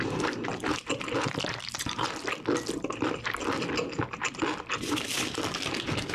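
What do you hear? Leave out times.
Close-miked wet chewing of a mouthful of bibimbap with crunchy radish salad and young-radish kimchi: a dense run of small crunches and wet mouth clicks.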